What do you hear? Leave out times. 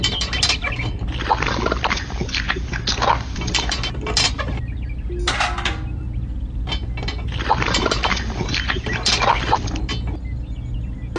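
Clicks, scrapes and light clinks of a small plastic bucket and a toy concrete mixer being handled, coming in three bunches, over a steady low hum.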